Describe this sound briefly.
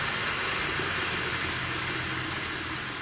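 A motor vehicle passing on a city street.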